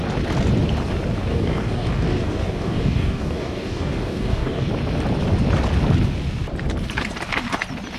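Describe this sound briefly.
Mountain bike riding down a rocky singletrack: wind rumbling on the microphone.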